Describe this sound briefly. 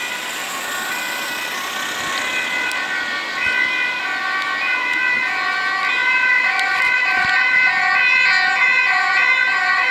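Dutch ambulance two-tone sirens on an urgent run, switching steadily between a high and a low note.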